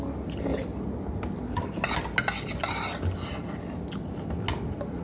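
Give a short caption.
A spoon scraping and clinking against a plate while scooping rice, with a few short sharp clicks.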